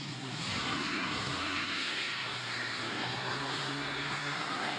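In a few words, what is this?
tractor engine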